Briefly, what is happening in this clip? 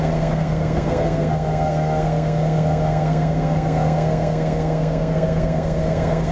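Race car engine heard from inside its stripped, roll-caged cabin, running hard under load.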